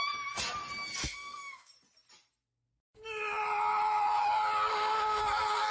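A high, wavering cry with a few sharp clicks, then after a short silence a loud, long, steady scream of about three seconds that drops away suddenly.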